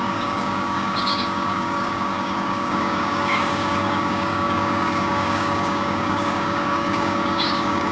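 Steady electrical or mechanical hum of room tone with several fixed tones. Three faint, short, high squeaks come now and then.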